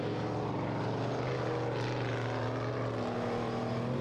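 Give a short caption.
Off-road truck engine running loud and steady, its pitch drifting slightly up and down.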